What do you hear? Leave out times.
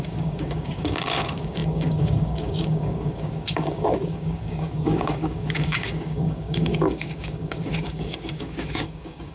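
Small clicks, taps and scraping of hard plastic and metal parts as a compact weapon light is adjusted and fitted to a Sig P365 pistol.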